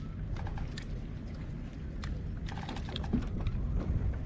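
Low wind rumble on the microphone, with a few scattered light clicks and knocks of gear on a fishing kayak: a cluster right at the start, one a little over one and a half seconds in, and several around two and a half seconds in.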